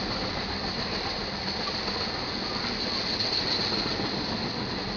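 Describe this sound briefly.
Freight cars of a manifest train rolling past: steel wheels clattering on the rails with a high, steady squeal.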